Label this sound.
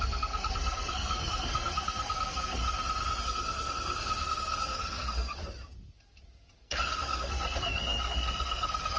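machine motor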